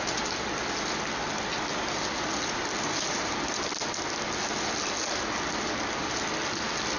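Boiled crawfish being peeled by plastic-gloved hands: shells crackling and gloves rustling, with a few sharp crackles about three and a half seconds in, over a steady hiss.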